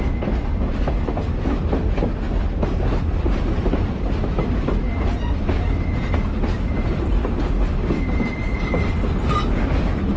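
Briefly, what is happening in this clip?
Passenger train cars rolling along the rails with a steady rumble and clatter of wheels on track. A few times a short, high wheel squeal rises over it as the train takes the curves.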